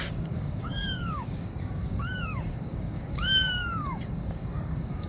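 Young kitten meowing three times: thin, high-pitched mews that each rise and then fall in pitch, a little over a second apart.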